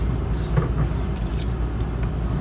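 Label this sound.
whetstone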